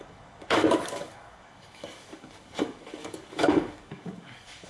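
Hard plastic air filter box being worked loose and lifted out of a car's engine bay: a few sharp knocks and clatters, the loudest about a second in and another near four seconds, with lighter clicks of the housing between.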